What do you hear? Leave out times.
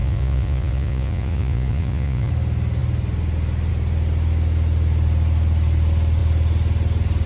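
Porsche 992 911's flat-six engine idling steadily, a deep, even hum with no revs.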